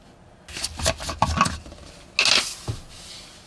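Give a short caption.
Scattered handling sounds of a paper towel being torn, crumpled and rubbed, with clicks and knocks of a metal can of cleaner being handled.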